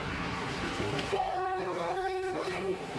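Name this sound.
diesel locomotive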